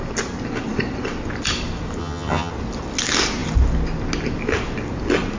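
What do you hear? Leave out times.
Hard-shell beef tacos being bitten and chewed, with crisp shell crunches scattered throughout.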